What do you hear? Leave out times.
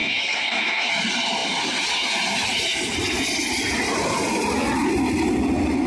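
A Eurofighter Typhoon's twin EJ200 turbofans on landing approach: a loud jet roar with a high whine.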